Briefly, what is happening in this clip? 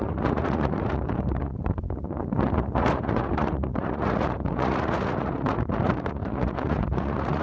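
Strong gusting wind buffeting the microphone, a loud, rough rush that surges and eases unevenly.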